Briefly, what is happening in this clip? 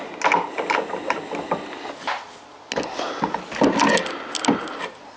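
Metal bar clamp being set across a wooden drawer box and tightened: an irregular run of clicks and knocks from the clamp's bar and heads against the wood.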